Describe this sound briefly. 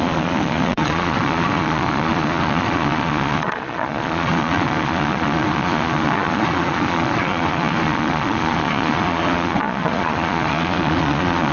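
Fire apparatus diesel engine running steadily at the scene.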